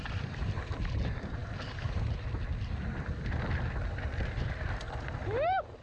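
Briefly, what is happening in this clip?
Wind buffeting an action camera's microphone over the rumble of a mountain bike rolling fast down a dirt singletrack.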